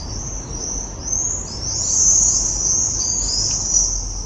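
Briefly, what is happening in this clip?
Dense, steady chorus of high-pitched outdoor chirping, with a low rumble underneath and a few faint clicks.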